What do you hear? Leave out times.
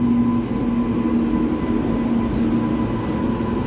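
WAG-9 electric locomotive approaching with a rising rumble.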